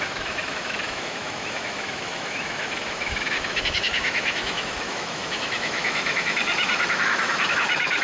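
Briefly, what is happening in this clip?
Wild birds calling outdoors.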